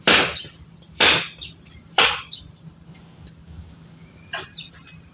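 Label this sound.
impacts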